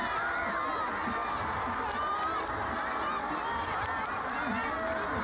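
Large crowd of men and boys shouting and cheering, many voices overlapping at a steady, loud level.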